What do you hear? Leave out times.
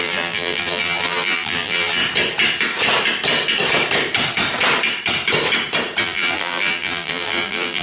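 Found-object percussion played by a small group: sticks tapping quickly on plastic tubes.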